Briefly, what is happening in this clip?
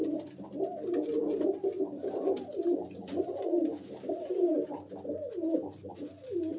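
Several domestic pigeons cooing over one another without pause, low and wavering.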